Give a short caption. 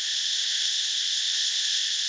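Dense insect chorus: a shrill, steady drone that never lets up.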